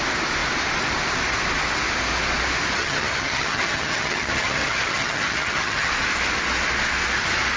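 Heavy rain beating steadily on a moving car, heard from inside the cabin, with the low rumble of tyres on the flooded road underneath.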